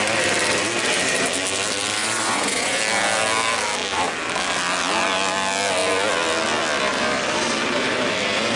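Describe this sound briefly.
Vintage motocross motorcycle engines revving hard, their pitch rising and falling through the gears, with more than one engine heard at once.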